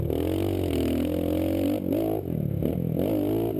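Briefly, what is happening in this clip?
Pit bike's small single-cylinder engine revving up and down over and over as the throttle is opened and closed through the turns and jumps, heard close up from a camera on the bike.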